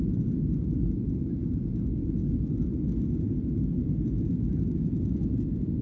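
Jet airliner's engines at takeoff power with runway rumble, heard inside the passenger cabin during the takeoff roll: a loud, steady low noise.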